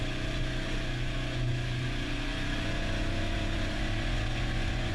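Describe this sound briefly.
Side-by-side UTV's engine running steadily at trail speed, heard from the driver's seat.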